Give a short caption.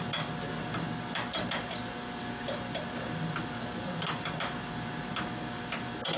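Sharp metallic clicks and ticks in irregular small clusters as a metal lathe setup is worked and tightened by hand, with the lathe not running.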